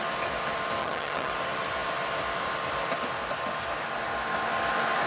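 Petrol station fuel dispenser running while it pumps fuel: a steady, loud whirring hum, with a low note joining about three and a half seconds in.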